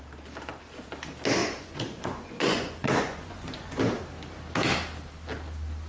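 Snap-in clips of a carbon-fiber-pattern frunk surround trim panel on a C8 Corvette being pressed home by hand: about six sharp clicks, scattered between about one and four and a half seconds in, among quieter rubbing and handling of the panel.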